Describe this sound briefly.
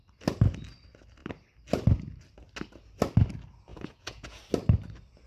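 Tennis ball rallied alone against an upright mattress used as a rebound wall.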